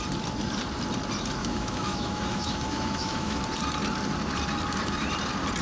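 Homemade wooden-frame log wagons of an LGB garden railway, on LGB axles in 3D-printed axle bearings, rolling past on the track with a continuous clicking rattle of wheels on rails. A thin steady whine runs underneath.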